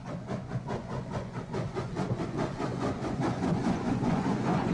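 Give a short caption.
Narrow-gauge steam locomotive working, its exhaust chuffing in a rapid, even beat with steam hiss, growing louder as it approaches.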